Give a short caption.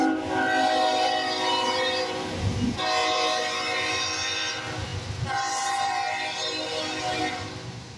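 Canadian Pacific diesel locomotive's air horn sounding a long run of blasts with short breaks, a chord of several tones, signalling for a grade crossing. The low rumble of the passing train runs underneath.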